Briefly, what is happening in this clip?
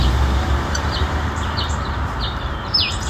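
Guinea fowl keets peeping: many short, high chirps scattered throughout.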